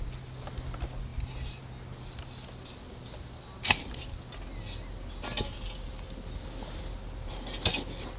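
A metal hand scoop scraping and clinking against a galvanized metal bucket while digging out potting soil: a few short scrapes about three and a half, five and a half and seven and a half seconds in, over a faint low hum.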